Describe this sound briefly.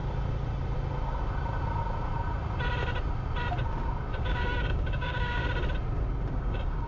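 Cessna 172 cabin noise during a landing: a steady engine and airflow rumble.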